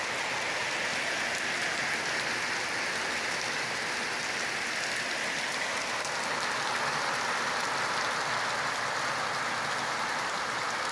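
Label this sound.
rain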